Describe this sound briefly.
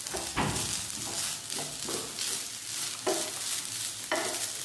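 Chicken and vegetable masala sizzling in a nonstick frying pan, stirred with a wooden spatula: a steady frying hiss broken by irregular scraping strokes against the pan.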